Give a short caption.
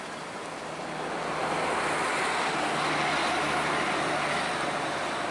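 Heavy highway traffic passing close by.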